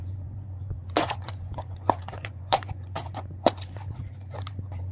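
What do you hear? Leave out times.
Packaging being handled: a cardboard candy-kit box opened and a plastic-wrapped mould tray and foil snack packets taken out. Scattered sharp taps and clicks of cardboard and plastic.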